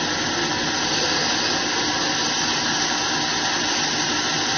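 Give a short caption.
Myford Super 7 lathe running with a steady hum.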